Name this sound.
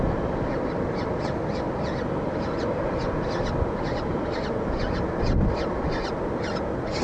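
falcon chick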